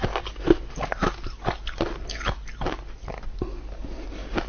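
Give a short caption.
Soft shaved ice being bitten and chewed close to the microphone: a continuous run of quick, crisp crunches.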